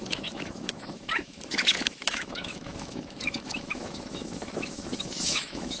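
Rustling, scraping and light irregular knocks of bags and luggage being shifted around in a small car's rear cargo area, with a brief rush of noise about five and a half seconds in.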